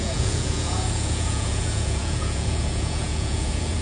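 NSWGR C36 class steam locomotive 3526 standing at the platform, steam hissing steadily from near its cylinders over a steady low engine hum.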